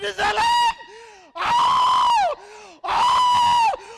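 A man screaming into a handheld microphone: after a couple of short rising cries, three long, very loud, high-pitched screams, each held level and then dropping in pitch as it breaks off.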